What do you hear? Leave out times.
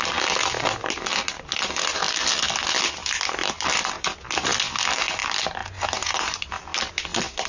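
Plastic wrapper of a bag of chocolate mini eggs crinkling and rustling in irregular crackles as gloved hands handle it and tear it open.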